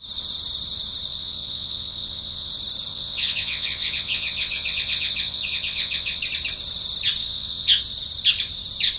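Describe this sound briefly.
Steady high-pitched drone of insects, with a bird calling over it.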